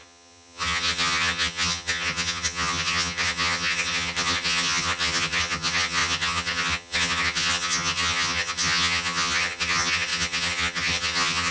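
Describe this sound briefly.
Continuous typing on an Akko ACR Pro Alice Plus mechanical keyboard in stock form: Akko CS Crystal linear switches, a polycarbonate plate and Milk Cover Cherry-profile PBT keycaps.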